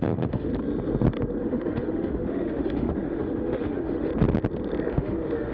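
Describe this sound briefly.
Steady rush of wind over a bicycle-mounted camera's microphone and tyre noise from a road bike riding fast on asphalt.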